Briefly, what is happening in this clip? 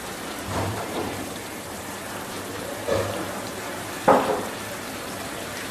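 Thick red curry sauce simmering and sizzling in a frying pan, with a steady hiss.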